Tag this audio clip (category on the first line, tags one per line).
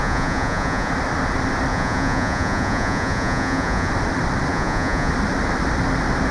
Soundscapes > Nature
natural-soundscape
sound-installation
field-recording
soundscape
nature
raspberry-pi
Dendrophone
artistic-intervention
data-to-sound
alice-holt-forest
phenological-recording
weather-data
modified-soundscape